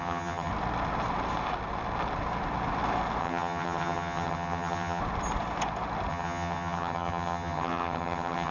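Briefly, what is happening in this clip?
Allis-Chalmers WD45 tractor's six-cylinder diesel engine running steadily, heard up close from the seat, under light load with the rollover plow lifted out of the ground.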